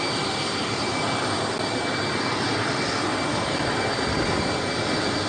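Jet engines of a parked Antonov An-124 cargo plane running: a steady rushing noise with a thin, steady high whine.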